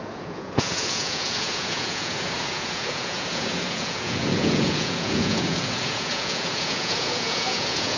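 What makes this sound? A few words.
rain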